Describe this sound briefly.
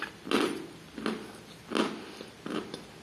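A piece of Damsky Kapriz edible chalk being chewed close to the microphone.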